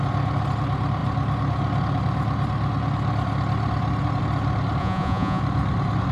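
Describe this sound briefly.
John Deere 6330 boom-mower tractor's diesel engine idling steadily.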